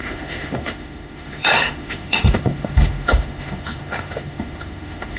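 Metal fork and knife set down on a ceramic plate: one sharp ringing clink about one and a half seconds in, followed by a few dull knocks and small clicks.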